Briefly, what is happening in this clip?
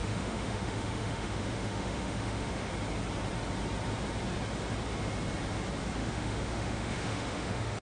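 Plastic crate washing line and its conveyors running.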